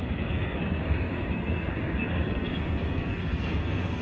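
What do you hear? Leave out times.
Freight trains rolling past: a steady low rumble of railcars on the rails.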